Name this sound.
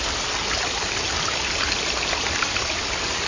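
stream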